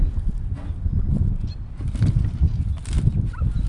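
Wind buffeting the microphone with a low, uneven rumble, and a few sharp knocks as a steel wheelbarrow is handled and pushed back upright on the grass.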